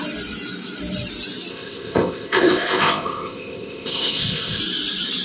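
Potato cheese balls deep-frying in oil on a low flame, a steady sizzle, with a few clinks of a steel slotted spoon against the metal pan about one and a half to two and a half seconds in.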